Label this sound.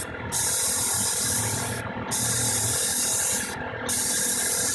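spray gun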